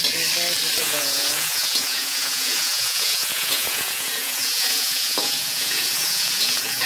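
Food sizzling in hot oil in a pan, a steady frying hiss with a few light clicks from stirring.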